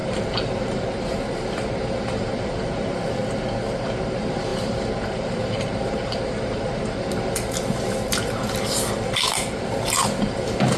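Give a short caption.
Close-up mouth sounds of someone chewing a soft, saucy birria taco: wet squishes and small smacks over a steady background hum.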